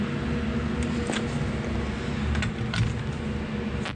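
Steady shop background hum with a few light, sharp clicks and clinks of small parts and tools being handled during brake work on the car.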